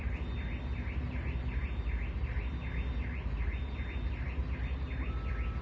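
Truck's diesel engine running at low revs, a steady low rumble heard from inside the cab, with a faint chirp repeating about twice a second above it.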